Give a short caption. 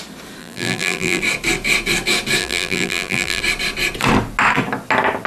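Small hand file rasping on a carved wooden lure blank clamped in a vise, in fast, even back-and-forth strokes with a scraping edge.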